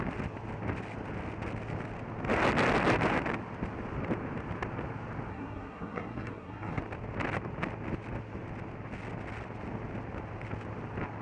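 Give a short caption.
Motorcycle on the move: steady wind rush on the camera over a constant engine drone.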